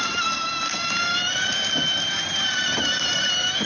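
Electric drive motors of a kids' ride-on toy tractor, upgraded 24-volt motors here run from a 12-volt battery, whining steadily as it drives along, the pitch shifting slightly. A couple of sharp ticks come about one second and three seconds in.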